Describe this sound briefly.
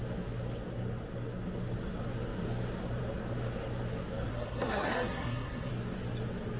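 A steady low machine hum with a pulsing tone.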